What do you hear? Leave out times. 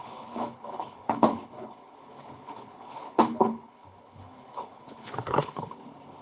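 Plywood and tools being handled on a workbench: a few separate knocks and clunks spread out, with rustling between them.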